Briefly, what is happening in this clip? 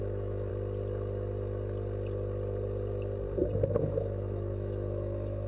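Steady low hum from the aquaponics tank's running equipment, heard through the water.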